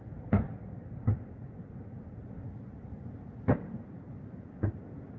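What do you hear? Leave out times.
Aerial fireworks shells bursting.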